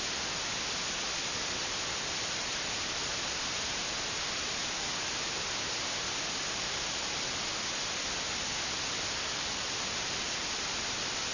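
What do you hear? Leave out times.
Loud, steady static hiss, strongest in the high end, with no other sound coming through: noise on the recording's audio track rather than sound from the pitch.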